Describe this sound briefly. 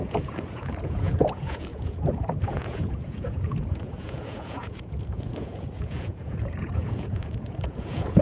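Water lapping and splashing around a small wooden fishing boat, with scattered short knocks and splashes against the hull and wind on the microphone.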